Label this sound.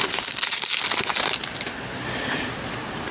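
card pack wrapper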